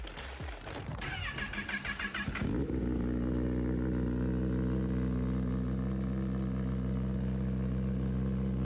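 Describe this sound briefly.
Kawasaki ZX-10R's inline-four engine, fitted with an M4 exhaust and its catalytic converter deleted, starting up.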